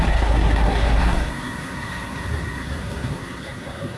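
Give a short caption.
Lorry engines idling close by, a steady low rumble.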